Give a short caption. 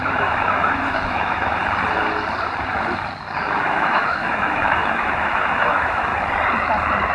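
Degen DE1103 portable receiver tuned to 4010 kHz AM, playing a weak Birinchi Radio shortwave signal barely above heavy static, with a low hum underneath. The static holds steady.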